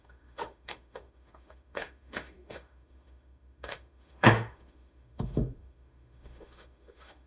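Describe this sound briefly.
Tarot deck being shuffled by hand.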